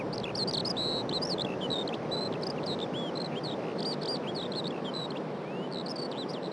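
A flock of small birds chirping and calling, many short chirps overlapping without pause, over a steady background rush.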